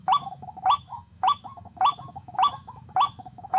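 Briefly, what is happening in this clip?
Watercock call.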